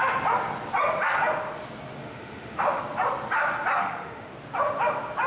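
A dog barking excitedly in quick runs of two to five barks, about fifteen barks in all, as it runs an agility course.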